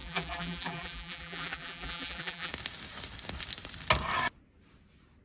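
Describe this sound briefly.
Food sizzling in a frying pan while it is stirred, with repeated scraping strokes of the utensil against the pan.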